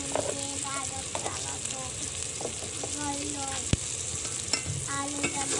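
Chicken pieces, tomatoes and onion frying in oil in a large aluminium pot, a steady high sizzle, while a slotted steel ladle stirs and scrapes the pot, knocking against it once about three and a half seconds in.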